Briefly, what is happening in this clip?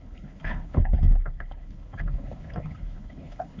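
Paddling a plastic kayak: small irregular splashes, drips and knocks from the paddle and hull, over a low rumble.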